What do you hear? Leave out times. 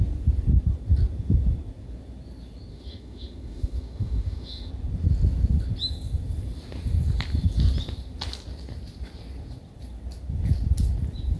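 Wind buffeting a phone microphone outdoors in uneven low gusts.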